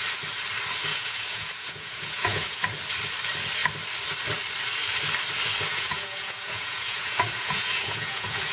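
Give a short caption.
Raw chicken pieces sizzling in a little olive oil in a nonstick frying pan, stirred and turned with a wooden spatula, with scattered knocks of the spatula against the pan.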